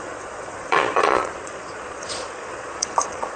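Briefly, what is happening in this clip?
Light clinks and clatter of tableware on a serving tray: a plate, a glass bowl and a spoon.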